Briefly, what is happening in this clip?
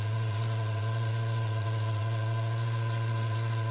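A machine running with a loud, steady low hum, several fixed tones above it and a hiss, unchanging throughout.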